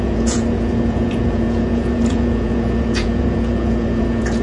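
Steady background hum with a few short, faint wet clicks from lip smacking and finger sucking while eating shrimp and crab by hand.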